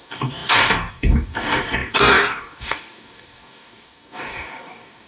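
Interior wooden door being pushed shut: a run of knocks and rattles lasting about two seconds, then a short sharp click.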